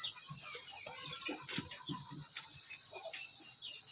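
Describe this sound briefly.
A steady, high insect drone, like crickets, with scattered small clicks and scrapes of a knife cutting and shaving bamboo.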